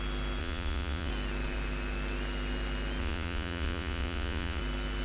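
Steady electrical mains hum with an even background hiss, the noise floor of the recording. A faint high whine steps down and back up in pitch a few times.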